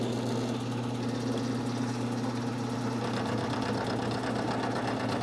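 Craftex CX-series milling machine running steadily as a 3/4 inch end mill face-mills a cast clutch arm, throwing chips. Under the motor's hum, a fast, even rattle of the cutting teeth grows from about three seconds in.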